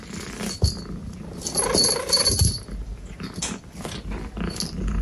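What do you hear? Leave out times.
Cat wand toy rattling and rustling as a Persian kitten bats at and chews it, with scattered soft scuffs and a few sharper knocks.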